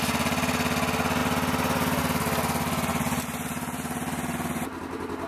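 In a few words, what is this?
UTV engine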